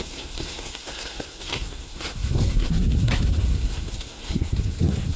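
Footsteps on sandy ground and the crackle of plastic grocery bags swinging in a man's hands as he walks. A louder low rumble comes through in the middle.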